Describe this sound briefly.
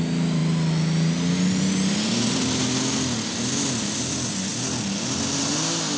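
Light super stock pulling tractor's turbocharged diesel engine under full power.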